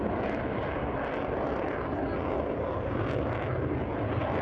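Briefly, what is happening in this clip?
Saab JAS 39 Gripen fighter's single Volvo RM12 turbofan engine heard in flight: a loud, steady jet noise that neither rises nor falls.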